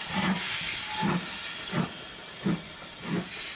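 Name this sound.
steam locomotive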